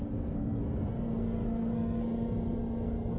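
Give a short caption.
Dodge Charger Scat Pack's 6.4-litre (392) HEMI V8 exhaust, heard through an exhaust microphone while cruising at highway speed. It runs as a steady drone that swells and eases again several times as the throttle is fed in and backed off.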